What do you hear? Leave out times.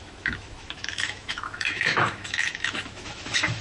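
Close-miked eating of snow crab: biting and chewing crab meat pulled from the shell, with wet mouth noises and sharp, irregular clicks.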